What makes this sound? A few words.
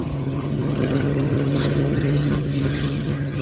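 dirt bike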